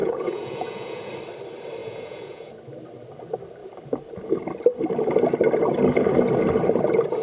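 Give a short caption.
Scuba diver breathing through a regulator underwater.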